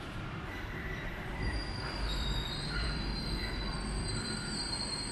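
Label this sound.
metro train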